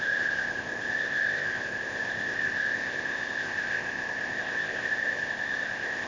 Soundscapes > Nature
NightAmbiance RockyMountains
Field recording of a backyard on a summer night in the Rocky Mountains with sounds of insects and intermittent wind.
leaves, nature, wind, night, field-recording, summer, insects